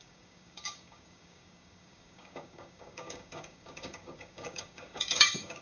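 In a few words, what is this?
metal hardware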